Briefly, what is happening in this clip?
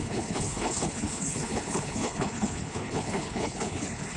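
ICF passenger coaches of an express train running past at speed, their wheels clattering rhythmically over the rail joints.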